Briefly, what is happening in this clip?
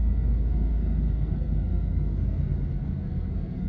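Intercity bus heard from inside the cabin while driving on the highway.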